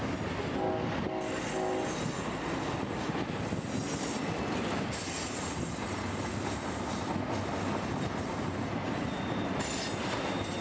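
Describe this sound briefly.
Intermodal freight cars rolling steadily past.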